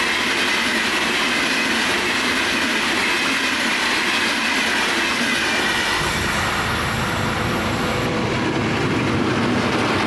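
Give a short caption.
ÖBB Class 1116 Taurus electric locomotive and a long double Railjet passenger train passing.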